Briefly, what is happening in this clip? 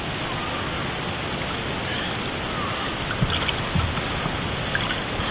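Low, steady wash of sea water and small waves around a camera held at water level.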